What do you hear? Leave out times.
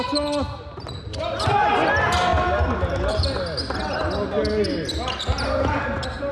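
Basketball game in a large sports hall: a ball dribbled and bouncing on the wooden court.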